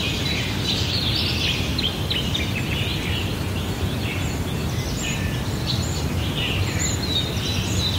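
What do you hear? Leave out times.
Morning nature ambience: birds chirping and twittering continuously over a low, steady background rumble.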